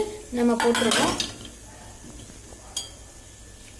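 Whole taro corms tipped from a bowl into an empty stainless steel pressure cooker, tumbling and knocking against the steel in a short clatter about a second in. A single small knock follows near three seconds.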